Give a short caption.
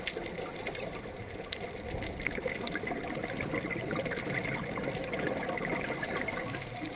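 Underwater ambience picked up by a GoPro in its waterproof housing: a steady, muffled low rushing that swells and eases slowly, with a few faint clicks.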